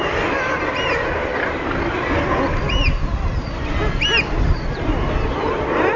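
Seabird colony calls over a low rush of surf. Three short, shrill piping calls of Eurasian oystercatchers stand out, about one, three, and four and a half seconds in.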